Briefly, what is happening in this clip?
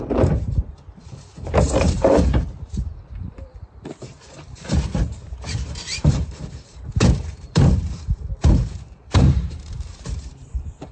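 Nudura ICF foam blocks being fitted: the foam panels scrape and rub against each other as a block is set in place.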